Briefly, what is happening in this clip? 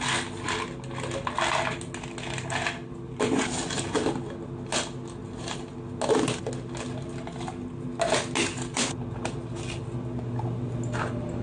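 Plastic supplement bottles being handled and opened by hand.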